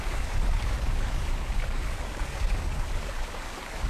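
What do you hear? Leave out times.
Small mountain waterfall splashing over rocks: a steady rush of water with a deep rumble underneath.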